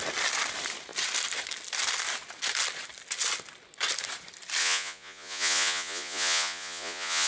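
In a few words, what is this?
footsteps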